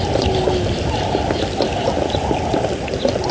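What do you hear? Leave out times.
A steady crackling, rushing noise.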